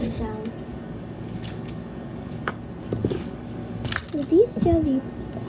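A girl's voice making a few short vocal sounds without clear words, near the start and again about three and a half seconds in, with a few sharp clicks from objects being handled in between.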